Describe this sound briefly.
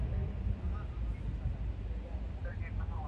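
Low, steady rumble of vehicle traffic at a busy curb.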